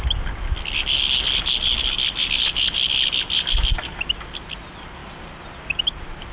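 Goldfinches twittering: a rapid run of high notes lasting about three seconds, with a few short rising chirps before and after. A single low thump about three and a half seconds in is louder than the birdsong.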